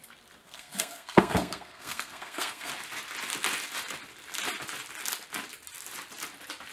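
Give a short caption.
Bubble wrap and plastic packaging rustling and crinkling as it is pulled out of a cardboard box and unwrapped, in irregular bursts.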